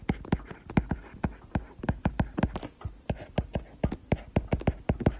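Stylus tapping on a tablet screen while handwriting, a quick irregular run of light clicks, about six a second.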